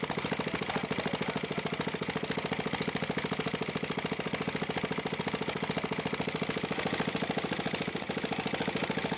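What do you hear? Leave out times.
Ryu 460 single-cylinder air-cooled petrol engine idling steadily with a fast, even firing beat, running well after its carburettor was reset to standard settings.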